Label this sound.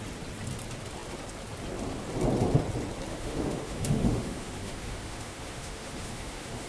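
thunderstorm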